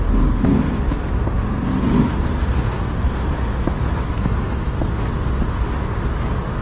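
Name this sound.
road traffic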